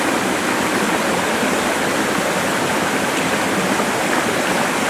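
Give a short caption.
Shallow rocky stream flowing steadily over stones, an even, unbroken rush of water.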